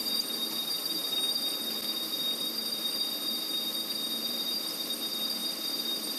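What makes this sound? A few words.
lathe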